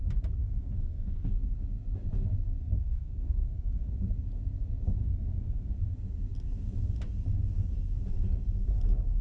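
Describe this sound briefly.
Passenger train coach running along the track, heard from inside the carriage: a steady low rumble of wheels on rails.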